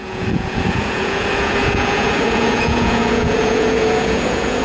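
Class 232 'Ludmilla' diesel locomotive approaching with a train of tank wagons, its 16-cylinder diesel engine running with a steady hum and several held tones, growing louder over the first second. Irregular low thumps sound through it.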